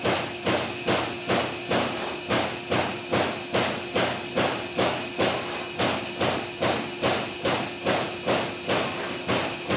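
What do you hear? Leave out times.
Euromac CNC turret punch press.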